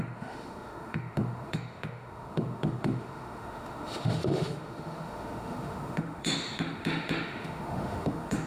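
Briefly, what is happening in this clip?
Light, quick taps of a screwdriver on a piston and aluminium cylinder, in irregular clusters of several taps each, with a brief scrape or two between them. The tapping works the compressed piston rings down into the cylinder bore of a Vespa 150 3V engine.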